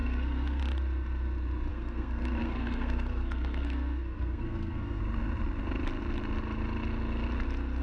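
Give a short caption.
BMW F 850 GS parallel-twin motorcycle engine running under way, its note rising and falling, over a steady low rumble.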